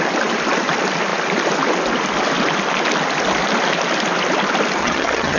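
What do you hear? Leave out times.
Small mountain feeder stream running over rocks: a steady sound of flowing water.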